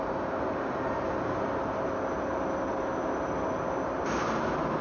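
Steady mechanical hum of a machine-shop floor, with a faint steady tone running through it. Near the end, two loud hissing bursts of under a second each cut in.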